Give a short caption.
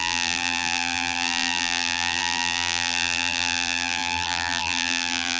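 GEPRC CineLog35 cinewhoop in flight, its brushless motors and ducted propellers whining steadily, the pitch wavering up and down with the throttle.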